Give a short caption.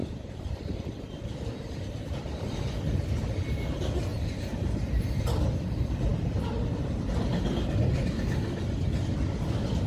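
Double-stack intermodal container train rolling past, its steel wheels on the rails making a steady rumble with occasional sharp clicks and clanks.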